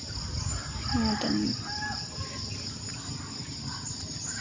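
Crickets and other insects chirping in a steady, high, pulsing trill at dusk, with a chicken giving a short call about one and a half seconds in.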